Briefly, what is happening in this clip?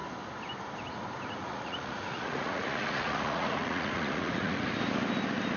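Road traffic.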